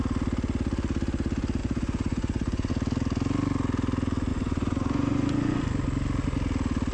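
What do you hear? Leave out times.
A vehicle engine running, revving up and easing off several times so that its pitch rises and falls.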